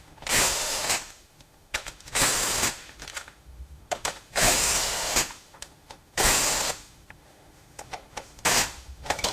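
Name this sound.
power drill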